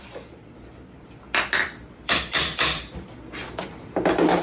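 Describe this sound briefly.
Hammer tapping on a flooring installation tool to knock SPC vinyl click-lock planks together so the joint locks.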